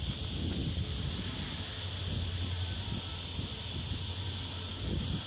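Insects buzzing steadily in high-pitched bands, with wind gusting in low, uneven rumbles on the microphone.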